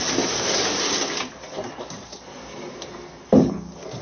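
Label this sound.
metal tools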